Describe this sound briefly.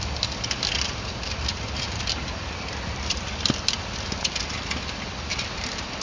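A bicycle rolling slowly over a grass lawn, with a person running close alongside, gives irregular crackling and ticking over a low, steady rumble.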